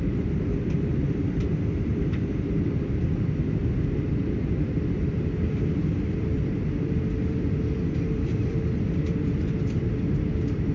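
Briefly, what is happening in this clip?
Airbus A321-200 cabin noise.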